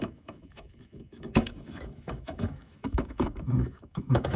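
Scattered small plastic clicks and taps as hands work the ink-tube holder and clips on an Epson EcoTank ET-2800's print-head carriage, with one sharper click about one and a half seconds in.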